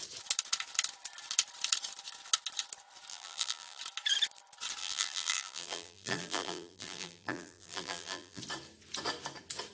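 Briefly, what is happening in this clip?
Stone pestle grinding soft boiled chillies, shallots, garlic and tomatoes into sambal in a stone cobek mortar.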